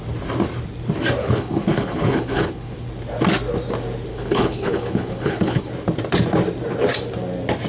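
Scissors snipping and scraping at the cardboard of an action-figure box: faint, scattered small cuts and clicks at irregular intervals.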